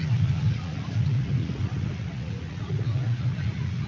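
Outdoor city ambience: a steady low rumble of road traffic, with faint voices in the background.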